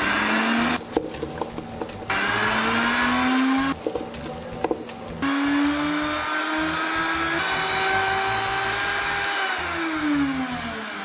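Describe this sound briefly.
Countertop blender motor grinding a thick paste of soaked dates, straining under the load.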